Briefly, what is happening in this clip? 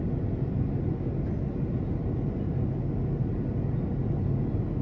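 Steady in-flight cabin noise of a Boeing 737-900ER heard from a window seat beside the wing: the low, even drone of the CFM56 turbofan engine and rushing airflow.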